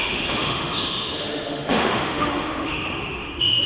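Badminton rallies in a large hall: a racket strikes the shuttlecock with a sharp crack about two seconds in and again near the end, and sneakers squeak on the court floor in short high chirps. Voices chatter in the background.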